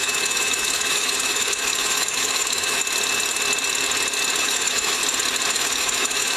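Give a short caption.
KitchenAid Classic Plus stand mixer running steadily on high, its wire whisk beating egg whites in a stainless steel bowl toward stiff peaks; an even motor whir with a constant high whine.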